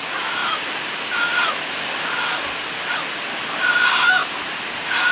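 Steady rain falling on wet ground, with a series of short, level-pitched honking calls that get louder toward the end.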